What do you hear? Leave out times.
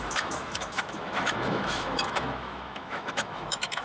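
Steel strip being worked by hand through a homemade three-roller bending jig, clanking against the rollers with irregular sharp metallic clicks and knocks.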